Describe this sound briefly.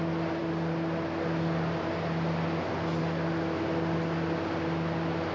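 Diesel engines of a Loram Railvac rail vacuum machine running steadily: a loud, unchanging drone with a low hum that holds one pitch.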